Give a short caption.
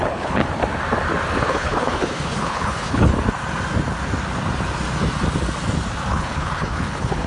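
Road and traffic noise heard from a moving vehicle: a steady low rumble of engine and tyres on the road, with passing cars and motorbikes.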